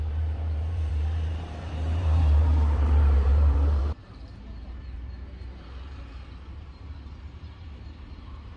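Low engine rumble of a road vehicle passing close by, growing louder and then cutting off suddenly about three and a half seconds in. After that only a faint outdoor background remains.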